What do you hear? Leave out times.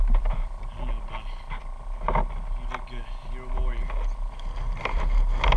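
Knocks, scrapes and splashy handling noises on a plastic fishing kayak as a caught fish is handled, over a loud, uneven low rumble.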